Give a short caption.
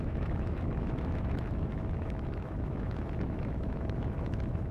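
Wind buffeting the microphone over the steady drone of a motorboat running at speed across open water.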